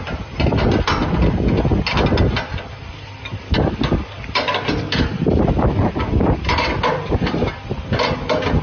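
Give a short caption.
Open-end steel wrenches working the nuts on the flange bolts of a screw mortar pump, making an irregular run of metal clicks and knocks as the bolts are tightened.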